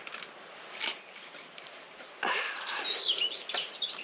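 A knife sawing through a rock-hard, burnt pizza crust: a sharp crack about a second in, then crunching and scraping from about halfway to near the end. The crust is crunchy.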